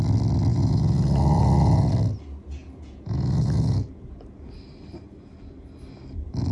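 Black Shiba Inu growling in low rumbles while his head is stroked: a long growl of about three seconds, a short one about three seconds in, and another near the end. It is an affectionate growl, not an angry one.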